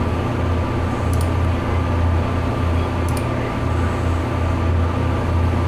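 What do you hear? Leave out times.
A few faint computer mouse clicks as checkboxes are ticked.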